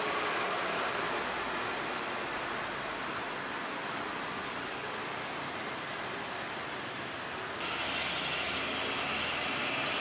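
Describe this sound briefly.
Steady road traffic noise with heavy truck diesel engines running.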